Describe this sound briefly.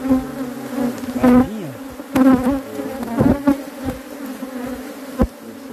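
Honeybees buzzing in a steady, dense hum around an opened hive during a frame inspection, with frequent short knocks and clicks over it.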